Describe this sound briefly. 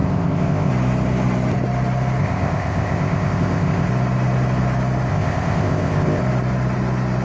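A wooden boat's engine running steadily at a constant speed, a loud even drone with no change in pitch.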